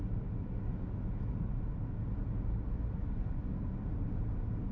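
Steady low rumble of tyre and engine noise heard inside a car's cabin while it is driven along a highway.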